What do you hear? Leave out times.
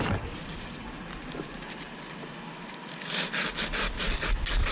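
Dry coconut palm fronds and fibre rustling, scraping and crackling as they are handled.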